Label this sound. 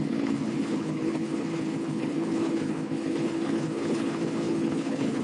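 motorcycle engine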